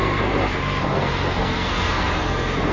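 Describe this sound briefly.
Motorcycle engine running under way, its pitch rising several times as the rider accelerates and falling as he eases off, over a steady rush of wind and road noise.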